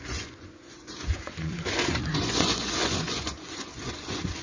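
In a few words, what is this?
packaging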